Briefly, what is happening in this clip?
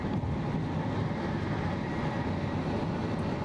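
Steady road noise inside a 2003 Acura MDX cruising at highway speed.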